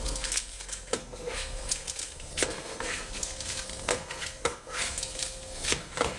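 Kitchen utensils clicking and clinking against a bowl as a hand sorts through them: a handful of sharp clicks at irregular intervals.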